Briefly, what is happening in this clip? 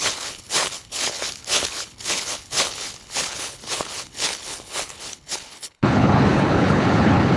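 Steady city street noise with traffic, an even wash without words.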